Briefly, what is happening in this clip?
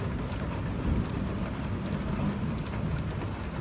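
Steady rain falling.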